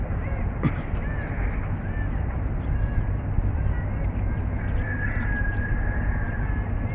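Birds calling, with crows cawing, over a steady low rumble. Short chirps and calls come throughout, and a higher note is held for about a second past the middle.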